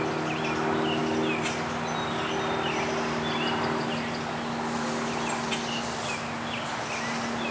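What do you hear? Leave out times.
Outdoor ambience: scattered short bird chirps over a steady low hum.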